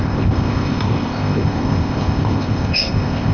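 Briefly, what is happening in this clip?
Tennis ball being struck by rackets and bouncing: several sharp pops over a steady low outdoor rumble.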